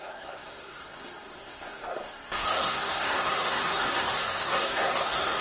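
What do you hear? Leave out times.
Industrial hot-air popcorn machine running with a steady hiss, with a light patter as popcorn falls and tumbles.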